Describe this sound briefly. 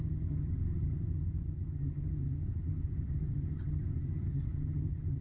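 A motor vehicle's low, continuous rumble.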